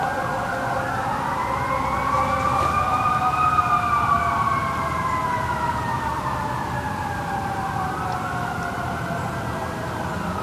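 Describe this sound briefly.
Several fire truck sirens wailing at once, their pitches slowly rising and falling over one another.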